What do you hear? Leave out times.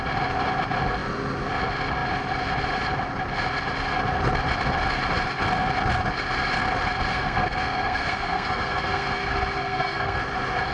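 Motorcycle engine running steadily at cruising speed, with wind and road noise on the bike-mounted microphone.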